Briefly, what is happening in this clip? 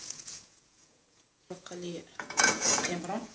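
Fried squid strips being scraped out of a hot frying pan onto a plate with a silicone spatula.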